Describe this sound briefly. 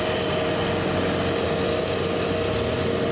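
Engine of a tracked rice-sack carrier running steadily as it crawls across a rice field under a load of full sacks, with a steady whine above the engine note.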